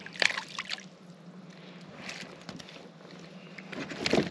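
Water splashing and sloshing at the side of a kayak in short bursts, once near the start and again near the end, as a hooked fish is brought in.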